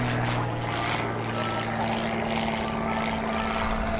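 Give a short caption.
Extra 330 aerobatic plane's six-cylinder piston engine and propeller in flight overhead.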